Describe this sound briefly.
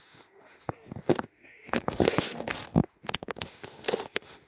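Phone microphone being handled and rubbed against bedding as the camera is moved about: loud, irregular crackling scrapes and knocks, with a voice underneath.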